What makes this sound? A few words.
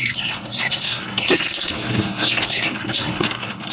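budgie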